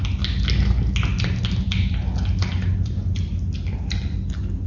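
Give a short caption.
Himalayan marmot chewing soft jelly: a dense, irregular run of short clicks and smacks from its mouth and teeth, over a steady low hum.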